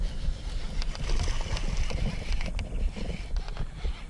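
Steady low rumble of wind and handling noise on the camera microphone. Over it come scattered clicks and knocks from the baitcasting reel, rod and kayak as a hooked largemouth bass is reeled in.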